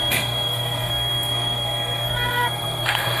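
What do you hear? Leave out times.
Canon Selphy CP1300 dye-sublimation photo printer running mid-print: a steady motor whine made of several tones.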